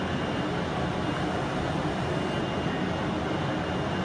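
CNC flatbed cutting table running: a steady rush of machine noise with a thin, steady high whine.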